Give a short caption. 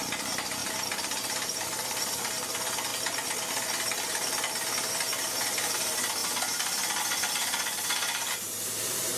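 A well-drilling rig boring an artesian water well: loud, steady machine clatter with a constant hum underneath. The sound changes abruptly several times.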